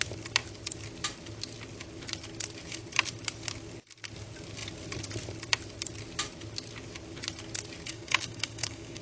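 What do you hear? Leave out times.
Wood fire crackling in a tent wood stove: irregular sharp pops and snaps over a steady low hum.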